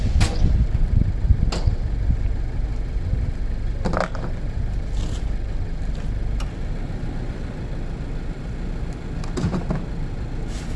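Scattered rustles and knocks of trash bags and items being rummaged through in a dumpster, over a steady low rumble.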